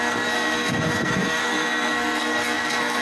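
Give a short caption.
Steady machine hum in a metal workshop, with three sharp metallic knocks spread through it as a steel block is set and clamped in a lathe's four-jaw chuck.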